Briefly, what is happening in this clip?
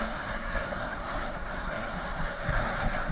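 Mountain bike rolling along a wet, muddy farm track: a steady rush of tyre noise on wet gravel and mud, with scattered clicks and knocks from the bike over bumps in the later part.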